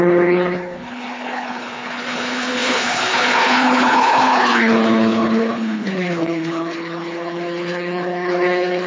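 Peugeot 106 hill-climb car's four-cylinder engine running at high revs, its pitch holding steady between steps down, once about a second in and again in a falling drop around five and a half seconds in.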